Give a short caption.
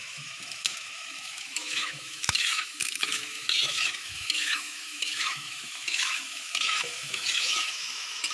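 Pieces of duck meat frying in a black wok, sizzling steadily while being stirred and scraped in repeated short strokes.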